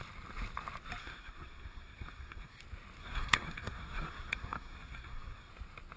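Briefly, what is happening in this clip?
Skis sliding over snow on a downhill run, a steady hissing scrape, broken by a few sharp knocks.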